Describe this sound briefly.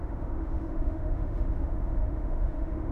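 Jet airliners taxiing at idle thrust, heard as a steady engine hum with a low whining tone over a low rumble.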